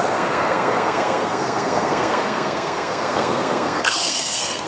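Surf washing up on a sandy beach, with wind on the microphone. About four seconds in comes a short high hiss, then, right at the end, a brief loud tone that rises and falls in pitch.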